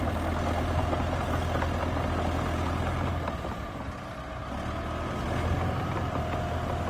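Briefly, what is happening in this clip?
Caterpillar D3 crawler bulldozer's diesel engine running steadily as it pushes dirt.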